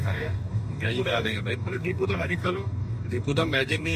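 Steady low rumble of a car driving, heard from inside the cabin, under men talking.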